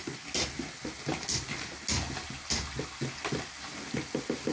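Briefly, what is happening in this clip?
Hands pressing and sealing filled dough pastries on a pastry board.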